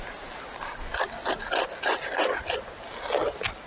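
A knife sawing through a toasted baguette sandwich, a run of short rasping strokes about three a second, with a pause and two more strokes near the end.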